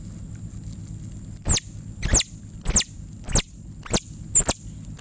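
Hand-blown plastic-bag game call: about eight sharp squeaks, each falling steeply in pitch, repeating roughly every half second from about one and a half seconds in. It is used as a lure that a squirrel will come chasing after when it hears it.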